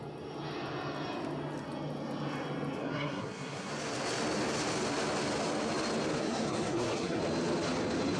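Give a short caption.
An Avro RJ85 (BAe 146) airliner's four Honeywell LF507 turbofan engines roar as it passes low overhead.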